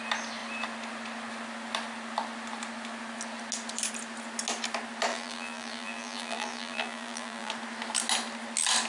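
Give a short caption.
Socket ratchet wrench clicking as the nuts holding a plastic air box base are tightened down.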